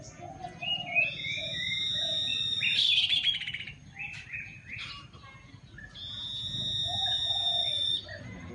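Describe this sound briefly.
Common iora singing from a cage: repeated high whistled phrases, several in a row, broken up by quick chirping notes.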